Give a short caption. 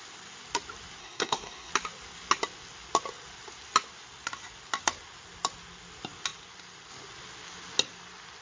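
A perforated metal skimmer stirring mayonnaise into a large metal pot of frying chicken and vegetables: a steady sizzle underneath.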